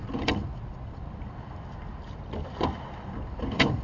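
Hudson single racing scull being rowed: a steady low rush of water and hull noise, broken by sharp knocks every second or two from the oars working in their oarlocks during the stroke.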